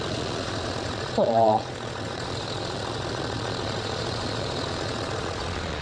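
Rebuilt Range Rover Sport engine idling steadily under an open bonnet, running smoothly, which the owner says sounds sweet.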